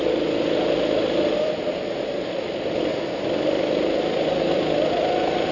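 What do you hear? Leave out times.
Go-kart engine heard from onboard, swelling and easing over and over as the kart accelerates along the straights and lifts off for the corners.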